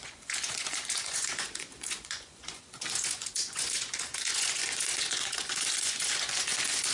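Clear plastic MRE beverage bag crinkling and crackling as it is pulled open and handled, in irregular bursts with a brief lull about two and a half seconds in.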